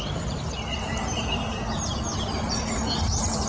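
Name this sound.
bird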